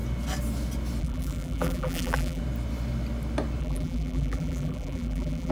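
A few light taps and scrapes of food and a wooden spoon being handled in a coconut-shell bowl: one about half a second in, a short scraping cluster around two seconds, one at three and a half seconds and the sharpest near the end, over a steady low room hum.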